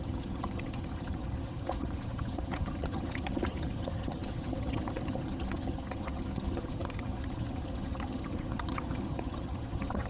Court-St.-Étienne, Belgique - Snow is melting
On this very small road, snow is melting everywhere.